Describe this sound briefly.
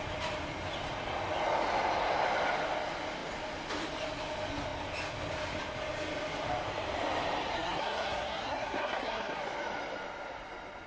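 Freight train rolling past, its wheels clicking over the rail joints with a squealing ring.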